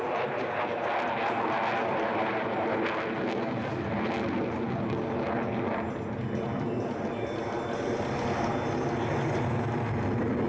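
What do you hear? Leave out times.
F-16 Fighting Falcon single-engine fighter jet flying past in a display pass, its engine noise loud and continuous.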